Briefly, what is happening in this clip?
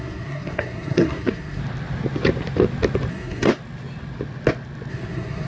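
Handling noise around a plastic snake tub and its aspen shavings: scattered sharp taps and clicks, several in quick succession in places, over a steady low hum.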